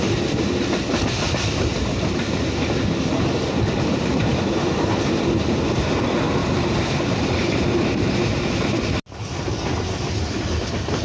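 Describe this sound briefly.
Passenger train running steadily at speed, heard from inside a carriage at the window: the continuous rumble and rattle of the wheels on the track and the moving coaches.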